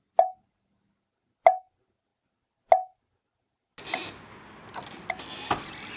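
A wooden fish (mõ) knocked at a steady beat, about one stroke every second and a quarter, keeping time for Buddhist sutra chanting. After about four seconds the knocks grow fainter under a room's background noise.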